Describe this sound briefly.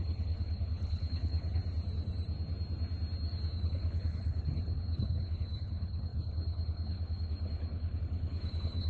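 Low, steady rumble of a freight train of flat wagons rolling slowly past, with a thin steady high whine over it.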